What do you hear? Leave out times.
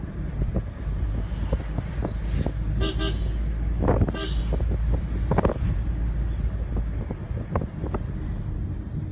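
Taxi driving along a road, heard from inside the cabin.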